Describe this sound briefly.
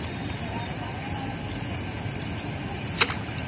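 Crickets chirring.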